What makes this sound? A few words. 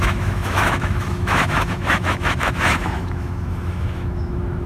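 rag rubbing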